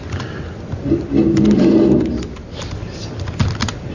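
A man's low, wordless hum or murmur lasting just over a second in the middle, followed near the end by a few sharp clicks of laptop keys as a command is entered in a terminal.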